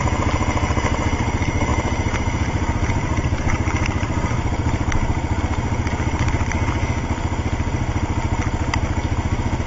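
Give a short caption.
A dirt bike engine idling steadily and fairly quietly.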